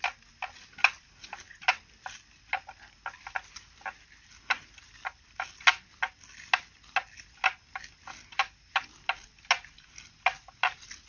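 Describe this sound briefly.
Water buffalo grazing, tearing off mouthfuls of grass.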